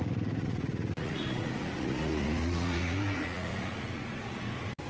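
A road vehicle's engine runs loudly with a fast pulsing beat. It then climbs in pitch as the vehicle accelerates, and fades off somewhat near the end.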